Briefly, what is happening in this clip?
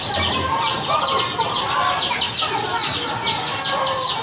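Chickens clucking, over a continuous stream of fast, high peeping calls.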